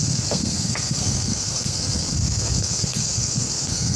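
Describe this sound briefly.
Steady high-pitched insect chorus in summer woodland, continuous throughout.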